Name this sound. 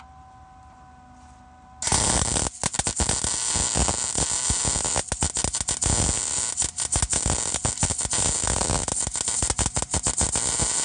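MIG welder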